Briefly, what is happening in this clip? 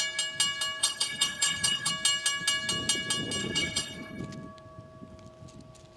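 WRRS mechanical railroad crossing bell ringing in rapid, even strokes as the crossing activates.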